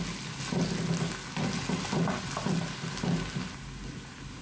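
Diced potatoes sizzling in hot oil in a frying pan over a medium flame, stirred with a wooden spatula that scrapes and pushes them around in several short strokes. The stirring stops about three-quarters of the way through and the steady sizzle goes on.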